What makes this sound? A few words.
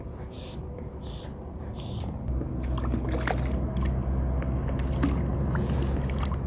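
fish splashing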